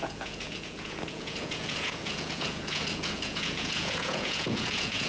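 Manual typewriters clacking: rapid key strikes that grow denser from about one and a half seconds in, with a brief lower sound near the end.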